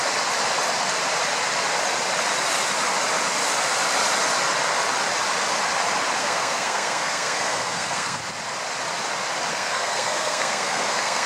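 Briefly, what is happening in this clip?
A steady rushing noise with no bird calls or other distinct sounds.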